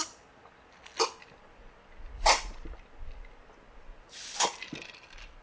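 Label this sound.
person drinking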